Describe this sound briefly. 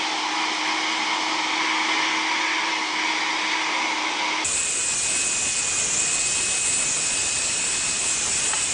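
Handheld hair dryer blowing steadily, with a low motor hum.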